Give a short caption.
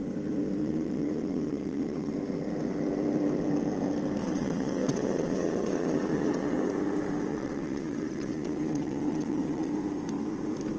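Model trains running on the layout's track: a steady whir of metal wheels on rails and small electric motors, with a faint held hum.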